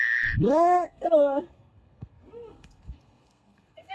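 A young woman's high-pitched shriek, held steady and cut off about half a second in, followed by two swooping vocal cries, then only faint rustles.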